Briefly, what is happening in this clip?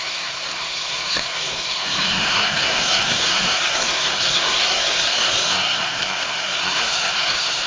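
K'NEX V6 engine model with a Roots-type supercharger running, its plastic gears, chains and rods making a steady rattling clatter.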